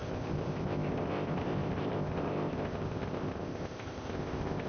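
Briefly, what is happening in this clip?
Wind buffeting the microphone in a steady low rumble, over the engines and propellers of a Dash 8 turboprop airliner on its landing approach and flare.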